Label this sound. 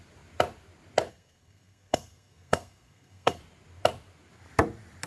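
wood chopping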